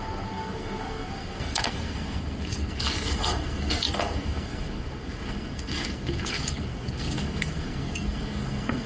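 Water poured from a glass pitcher into potted houseplants, trickling and splashing onto the soil in several short pours. A sharp double knock about one and a half seconds in is the loudest sound.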